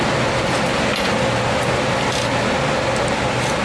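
A few faint clicks about a second apart, typical of a socket ratchet tightening a car's oil pan drain plug, over a steady low hum.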